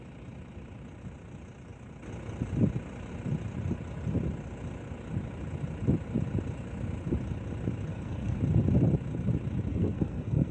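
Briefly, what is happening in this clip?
Wind buffeting the phone's microphone in uneven low rumbles, over the approach of a passenger train hauled by an EU160 electric locomotive.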